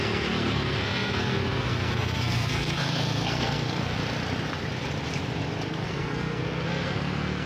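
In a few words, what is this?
motorcycle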